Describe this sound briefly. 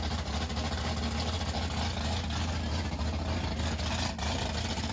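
Turbocharged Chevrolet Monte Carlo SS drag car's engine running loud and steady.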